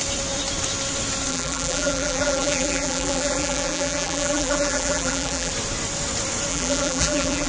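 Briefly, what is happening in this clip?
Steady, slightly wavering buzz of hornet wings.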